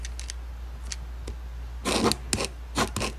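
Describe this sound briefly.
Pen writing on paper: quick, scratchy strokes in bursts with short pauses between them, over a steady low hum.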